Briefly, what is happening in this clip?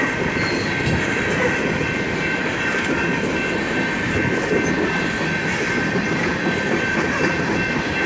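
Coal train's hopper cars rolling past close by: a continuous heavy rumble and clatter of steel wheels on the rails, with scattered clicks and a faint, steady high squeal from the wheels underneath.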